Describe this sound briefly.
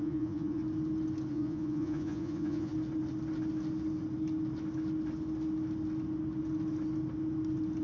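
Cabin noise of an Airbus A330 taxiing: a steady, loud drone from the engines and the cabin air system, with one constant humming tone over it.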